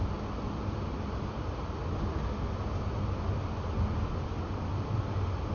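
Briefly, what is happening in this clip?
Tram in motion: steady rolling noise of its wheels on the rails with a low hum underneath.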